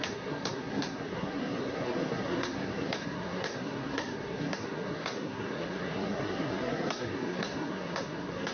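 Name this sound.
forging hammer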